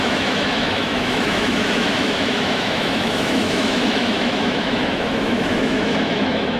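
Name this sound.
train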